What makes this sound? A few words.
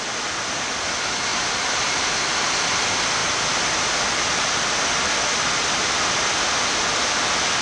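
airliner cockpit noise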